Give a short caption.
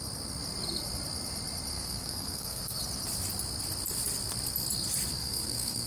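Steady, high-pitched chorus of night insects.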